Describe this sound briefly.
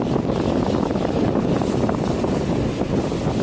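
Loud, steady running noise of a longline fishing vessel's engine and deck machinery, with wind buffeting the microphone.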